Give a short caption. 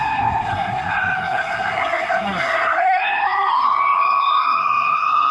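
Fire engine siren on a slow wail: the pitch climbs quickly.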